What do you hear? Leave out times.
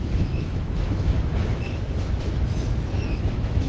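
Autorack freight cars rolling past on steel rails: a steady loud rumble of wheels on track.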